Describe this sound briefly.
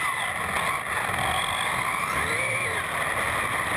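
On-board sound of an electric RC truck driven hard: the brushless motor's whine rises and falls in pitch with the throttle over steady tyre noise.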